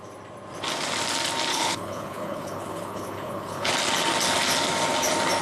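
Office paper shredder running in two bursts as paper is fed into it, a short burst of about a second and then a longer one of about two seconds.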